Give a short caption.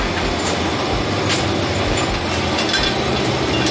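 A steady mechanical hum and hiss, with a few light clinks of metal parts being handled.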